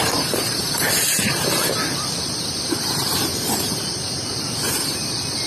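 A hoe chopping into loose earth a few times, the loudest blow about one and a half seconds in, over a steady high chirring of insects.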